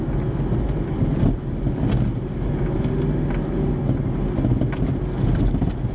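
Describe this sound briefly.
Vehicle engine running under steady load and tyres rolling over a rough gravel road, heard from inside the cab, with the engine note rising and falling gently.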